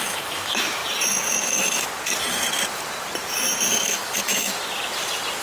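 Sharp axe blade shaving thin curls off a split wooden stick: a run of crisp, high scraping strokes about a second each, with a few sharp clicks as the edge bites into the wood.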